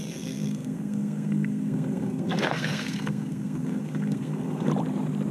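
A hooked smallmouth bass splashing once at the surface beside a kayak, about two seconds in. A steady low hum runs underneath, a brief high whir stops about half a second in, and a few light clicks come near the end.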